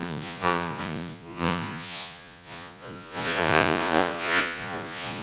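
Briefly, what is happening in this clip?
Metal front bumper of an ATV being wrestled off the machine: a run of knocks, clunks and scraping as it bumps against the frame and plastic fenders.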